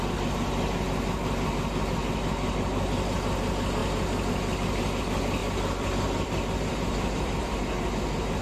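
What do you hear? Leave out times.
State Railway of Thailand diesel-electric locomotive 4216 running with a steady low engine hum, growing louder as it draws up close.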